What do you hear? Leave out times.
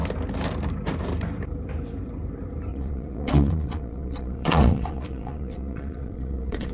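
Rummaging in a camper van's rear storage hatch: plastic bags rustling in short spells with a few knocks.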